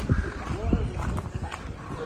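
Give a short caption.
Indistinct talk of passers-by, with footsteps on a wet, cleared path.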